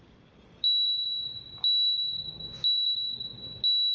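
Gym interval timer clock beeping its start countdown: four high, even beeps a second apart, the last one held longer as the work interval begins.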